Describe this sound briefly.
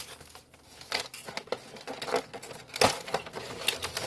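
Cardboard gift box with a clear plastic window being handled and opened: irregular crinkling and rustling of the packaging with small sharp clicks.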